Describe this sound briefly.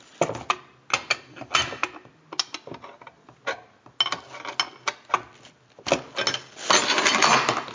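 Steel combination wrenches clinking and clanking against each other and against a Farmertec 372 chainsaw's crankshaft nut and crankcase: many sharp separate metal knocks.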